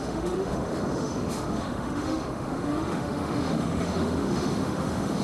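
Heavy diesel dump truck's engine running steadily as the loaded truck moves slowly past, with small birds chirping over it.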